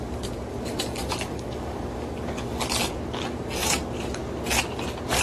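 A pencil being twisted in a small hand-held sharpener: short rasping strokes that come irregularly, about six in all, over a faint steady hum. A voice starts just before the end.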